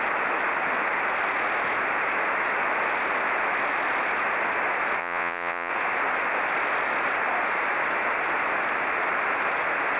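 Steady receiver static from an FT-897 transceiver in single-sideband mode, tuned to the FO-29 satellite's 435.8–435.9 MHz downlink, with no clear signal coming through. The hiss is thin, like a narrow radio channel, with nothing above the upper voice range.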